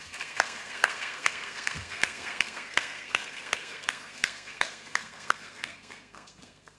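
Audience applauding, with one set of close, sharp claps standing out at nearly three a second over the crowd's clapping; the applause dies away over the last two seconds.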